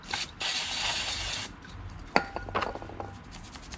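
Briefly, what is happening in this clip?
Small brush scrubbing brake dust off a motorcycle brake caliper's metal pad spring in quick rasping strokes. A few sharp metallic clinks and knocks come from the part against the tool.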